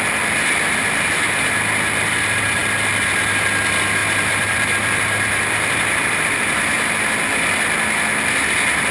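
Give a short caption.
Quarter midget race car's flathead engine running at racing speed, heard onboard with wind rush. The drone is steady, and its pitch rises and falls slightly through the laps.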